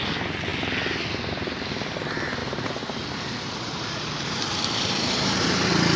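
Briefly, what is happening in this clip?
Road traffic on a wet bridge.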